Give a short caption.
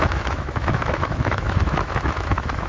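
Wind rushing and buffeting against the microphone from a moving vehicle, in uneven surges, over a steady low rumble of engine and road.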